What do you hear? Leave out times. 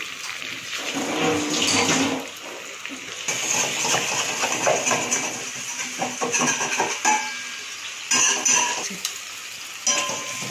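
Eggs frying in hot oil in a wok-style metal pan, a steady sizzle.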